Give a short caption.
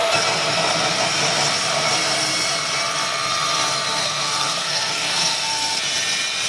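DeWalt metal-cutting chop saw cutting through steel square tubing: a loud, continuous screech with a high-pitched ring from the blade biting the steel.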